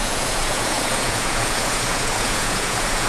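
Small creek and waterfall running, a steady, even rush of water.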